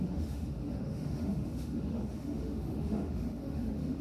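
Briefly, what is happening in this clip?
Berlin U-Bahn train running, heard from inside the car.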